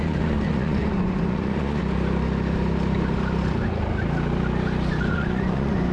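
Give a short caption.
Go-kart motor running hard at speed, heard on board from the driver's seat.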